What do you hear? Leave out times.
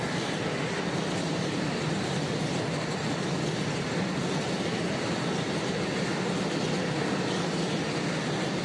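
Freight train of grain hopper wagons rolling past at speed, its wheels running on the rails.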